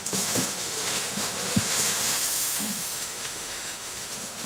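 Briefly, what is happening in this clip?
A loud hissing rush of noise from an elephant pushing through dry bush and kicking up dust.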